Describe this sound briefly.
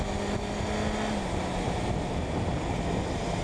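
Suzuki Bandit 600's inline-four engine running under way at road speed.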